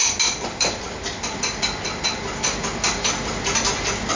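A whisk beating pancake batter in a bowl: a steady run of light clicks, about three a second, as the whisk strikes the side of the bowl, with a sharper click near the end.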